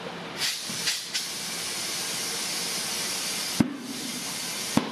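Compressed air hissing through a tire inflator chuck into a car tire, first in two short spurts, then steadily. Near the end come two sharp pops about a second apart, each with the hiss briefly breaking off.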